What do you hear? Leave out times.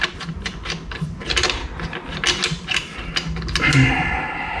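Irregular small clicks and taps of plastic and metal parts as a carburetor and aluminium intake adapter are handled and pushed into place on a gas leaf blower.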